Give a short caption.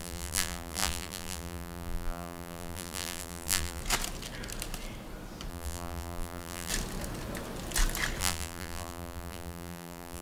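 Trading-card pack wrappers being torn open and handled: scattered, irregular sharp crinkles and rips of the wrapper material, fairly quiet.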